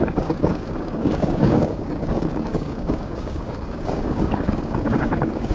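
Mountain bike rolling fast downhill over a rough, stony dirt trail: a continuous rumble of tyres on rock and dirt with many small rattles and knocks from the bike, and wind buffeting the microphone.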